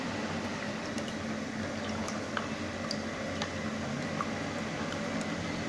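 Spatula stirring thin starch-and-coconut-milk batter in a plastic bowl: soft liquid squishing with a few light clicks of the spatula against the bowl, over a steady background hiss and hum.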